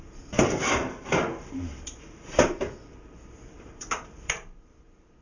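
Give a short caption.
Light kitchen handling: a plastic spatula is set down on a wooden butcher-block table among scattered knocks and clatters of utensils.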